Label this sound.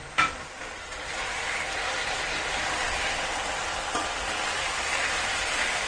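frying food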